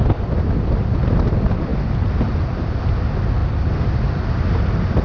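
Wind rushing and buffeting over the microphone of a camera on a bicycle descending a highway at high speed, a dense steady low rumble.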